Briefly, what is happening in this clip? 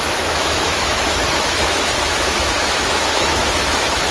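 Shallow mountain creek running steadily over stones, a continuous rushing hiss, with low wind rumble on the microphone now and then.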